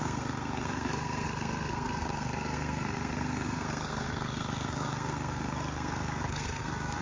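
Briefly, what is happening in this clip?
Small engine of a stripped-down riding lawn mower running steadily at a constant speed.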